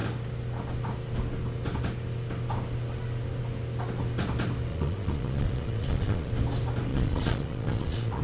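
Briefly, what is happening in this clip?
Room noise from a live cam: a steady low electrical hum.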